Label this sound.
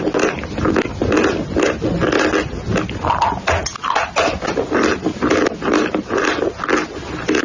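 chalk chewing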